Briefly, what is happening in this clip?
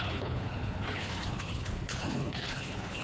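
Street traffic with horns honking, mixed with metal ladles and spatulas clanking and scraping on a large flat tawa.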